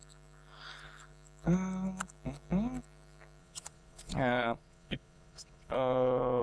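Steady electrical mains hum throughout, with a man's voice making a few wordless hesitation sounds over it, the longest a held 'mmm' of about a second near the end, and a single click in between.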